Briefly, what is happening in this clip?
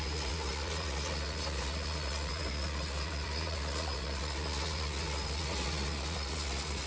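Diesel engine of a small crawler bulldozer running steadily as the dozer pushes a blade of dirt, with a deep, even drone.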